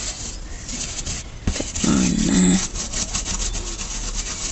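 Soft paintbrush rubbing and dabbing aluminium casting powder into a silicone mould, a dry scratchy rustle of bristles on rubber. A short low murmur a little over two seconds in.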